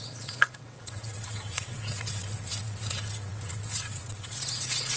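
Cord rustling and small wooden clicks as a cord lashing is pulled through and around three wooden sticks, over a faint steady low hum. One sharper click comes about half a second in.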